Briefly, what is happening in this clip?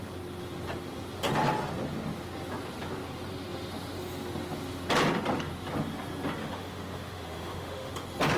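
Cat hydraulic excavator's diesel engine running steadily while its bucket digs into and handles a pile of broken concrete slabs.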